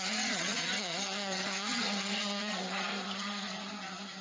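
Motocross bike engines revving hard close by as riders work the throttle through a dirt turn, the pitch rising and falling over and over. Loud from the start, easing off slightly toward the end.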